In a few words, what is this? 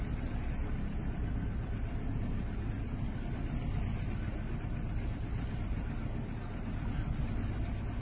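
boat engine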